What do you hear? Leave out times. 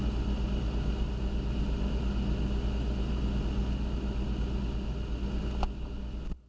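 Steady hum of a freezer's compressor and fan, heard from inside the closed freezer.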